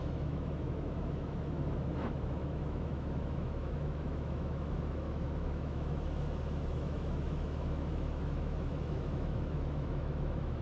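Automatic car wash spraying water and foam over the car's windshield and roof, heard from inside the cabin as a steady wash of noise over a constant low rumble.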